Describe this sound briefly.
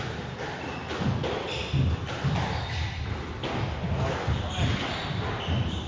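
Squash rally.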